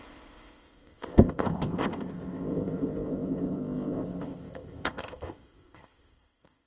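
Car door being opened and handled: a few latch clicks and knocks, a smooth rushing movement of about two seconds, then a sharp click and some lighter knocks.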